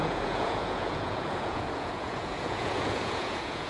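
Steady wash of ocean surf on a beach, a continuous even rushing with no distinct breaks.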